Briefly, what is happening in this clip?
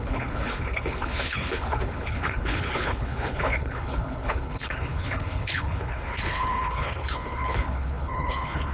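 A person chewing and biting pizza crust close to the microphone, with many small mouth clicks.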